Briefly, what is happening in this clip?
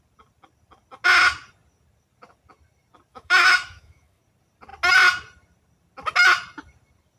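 Red junglefowl calling.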